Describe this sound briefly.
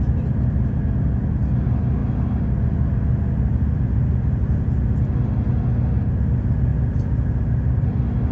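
Steady low rumble of a moving vehicle, even and unchanging, with a few faint ticks over it.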